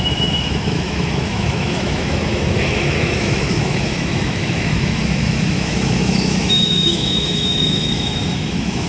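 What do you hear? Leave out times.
Steady road-traffic rumble with vehicle horns tooting over it.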